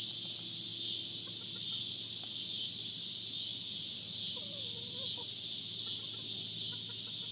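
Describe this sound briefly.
Cicadas singing in a steady, unbroken high-pitched chorus, with a few soft chicken clucks now and then.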